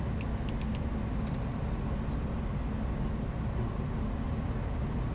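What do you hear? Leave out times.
Steady, even rumble and hiss of a Boeing 737-800 flight deck.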